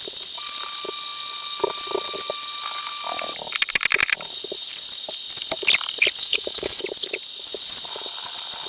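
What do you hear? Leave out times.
Pneumatic rivet gun hammering in short rapid bursts, back-riveting stiffeners to the aluminum rudder skins.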